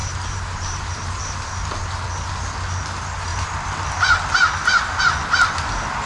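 A bird gives five quick, evenly spaced calls about four seconds in, over a faint low rumble that fades out around the middle.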